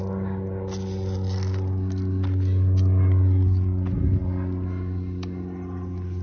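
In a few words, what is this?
engine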